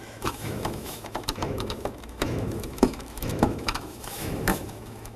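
Flat-blade screwdriver prying the Cadillac Escalade's plastic grille clips loose from the bumper cover: a scatter of faint plastic clicks, about seven, with light rubbing between them.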